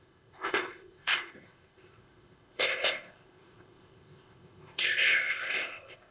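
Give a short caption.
Aluminium cooking pot clinking and knocking on the metal grate of a gas burner.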